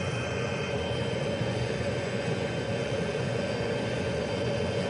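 A steady machine drone with a faint high whine, unchanging throughout.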